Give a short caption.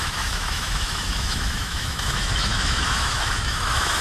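Wind buffeting the microphone, with heavy low rumble under a steady rushing hiss, as from moving fast downhill on skis.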